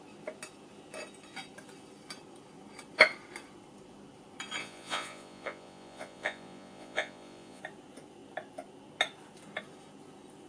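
Scattered small clicks and taps of metal parts as a gyro unit's housing and end plate are handled and worked apart, with one louder knock about three seconds in.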